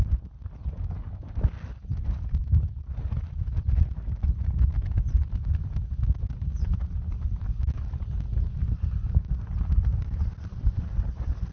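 Wind buffeting an outdoor camera microphone: a gusting, uneven low rumble with frequent small crackles.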